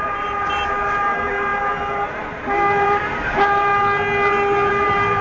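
Car horns honking in long, held blasts that overlap, growing louder about halfway through.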